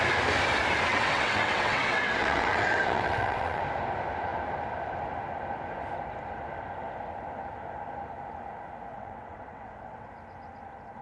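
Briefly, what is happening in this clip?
Finnish VR InterCity train of double-deck coaches, hauled by an Sr1 electric locomotive, passing on the rails.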